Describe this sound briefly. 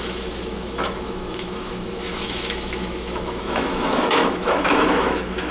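A spatula clinking and scraping against a stainless steel frying pan as a fried egg is turned, with scattered sharp clicks and knocks throughout.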